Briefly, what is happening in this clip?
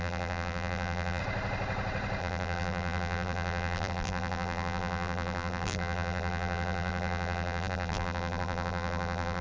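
Motorcycle engine running at a steady cruise on a winding road, with rushing road and wind noise.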